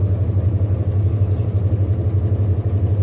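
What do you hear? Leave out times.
IFB TL-SDG 9.5 kg Aqua top-load washing machine spinning a wet blanket at full speed in its spin cycle: a steady low hum that holds even throughout, with no knocking or wobble.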